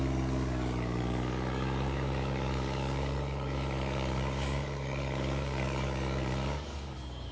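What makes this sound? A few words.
tractor engine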